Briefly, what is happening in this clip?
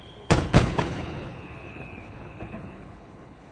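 Japanese aerial firework shells bursting overhead.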